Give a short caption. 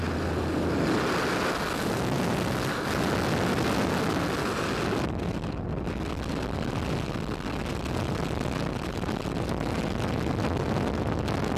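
Skydiving freefall wind rushing over a camera microphone, a steady heavy noise.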